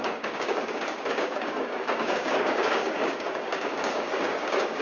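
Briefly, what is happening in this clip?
Heavy rain drumming steadily on a window and roof, a dense, unbroken patter of countless tiny drop impacts.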